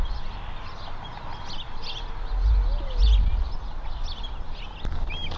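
Small birds chirping over and over, a short chirp every half-second to second, over a strong, uneven low rumble. Near the end a different, clearer curved chirp joins in.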